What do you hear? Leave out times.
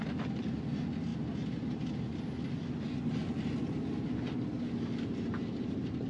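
Off-road rock-crawling vehicle's engine running steadily at low speed, loud and close.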